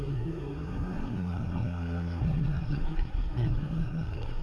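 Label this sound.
jet boat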